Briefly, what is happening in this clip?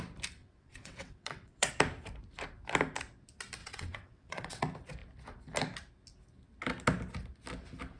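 Small precision screwdriver backing out the bottom-case screws of an Asus ROG Zephyrus G14 laptop: a run of irregular small clicks and taps as the bit seats, turns and knocks against the bottom plate.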